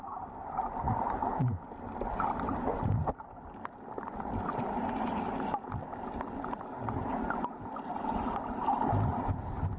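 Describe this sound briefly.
Muffled underwater sound picked up by a submerged camera: water rushing and gurgling around the housing, with irregular low thuds.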